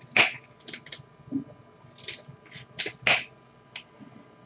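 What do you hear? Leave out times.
Trading cards and plastic card holders being handled on a table.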